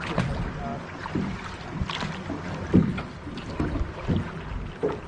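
River water lapping and slapping against the hull of a metal fishing boat, with irregular splashes about once a second over a steady wash of current, and some wind on the microphone.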